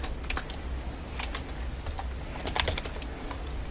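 Computer keyboard being typed on in short clusters of keystroke clicks, a few keys at a time with pauses between, over a low steady hum.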